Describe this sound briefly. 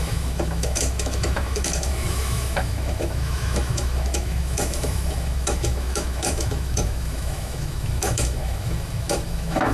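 Scattered faint clicks and ticks from an NEC PA500U projector's iris assembly being worked by hand, its small gear stiff and getting stuck.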